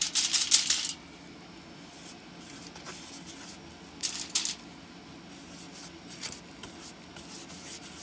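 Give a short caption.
A brush rubbing and dabbing water-based dye stain onto bare birch wood, with scuffing and handling noises from gloved hands.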